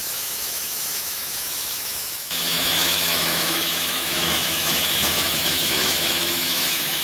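A steady hiss. About two and a half seconds in, a corded random orbital sander comes in suddenly and runs steadily on a sheet of aluminium plate, with a low hum and a high whine.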